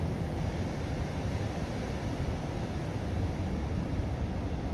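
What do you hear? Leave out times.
Steady rush of wind and ocean surf, with a low rumble of wind buffeting the microphone; no distinct events stand out.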